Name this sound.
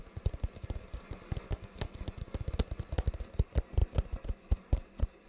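cardboard box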